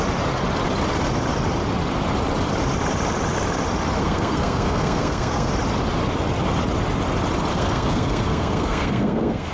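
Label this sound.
paramotor engine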